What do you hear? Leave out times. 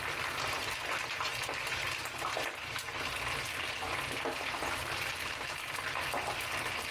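Karaage (marinated chicken pieces) deep-frying in a deep pan of oil on a gas burner: a steady, dense crackling sizzle as the oil foams up around the chicken.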